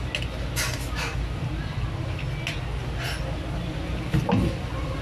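Cat crunching dry kibble, with scattered small clicks and crackles, and one sharper knock about four seconds in.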